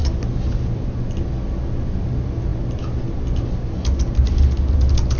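Computer keyboard keys and mouse clicks tapping at an irregular pace as text is typed, over a steady low hum.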